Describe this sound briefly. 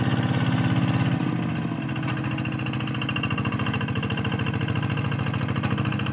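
Quick G3000 Zeva hand tractor's single-cylinder diesel engine running steadily under load while harrowing a flooded rice paddy.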